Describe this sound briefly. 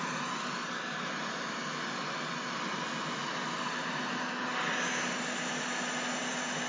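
Electric heat gun running steadily, its fan blowing hot air to shrink heat-shrink tubing over a spliced extension cord.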